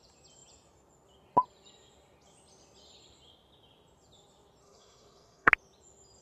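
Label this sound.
wooden parts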